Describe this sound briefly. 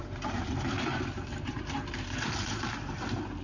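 Mini excavator's engine running steadily while its bucket and thumb tear into demolition debris.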